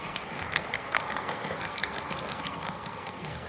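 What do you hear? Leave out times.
Battery-powered Lego train running along plastic track, its small electric motor whining steadily over a fast rattle of wheels on the track.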